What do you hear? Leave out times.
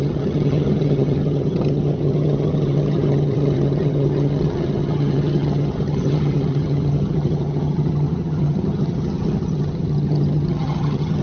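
Honda NC750X's parallel-twin engine running at low road speed with wind and road noise.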